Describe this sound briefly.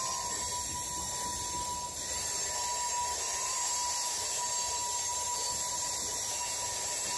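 Loaded coal cars rolling past, their steel wheels squealing from friction against the rail: a thin, steady high squeal that comes and goes over the continuous rush and hiss of the wheels.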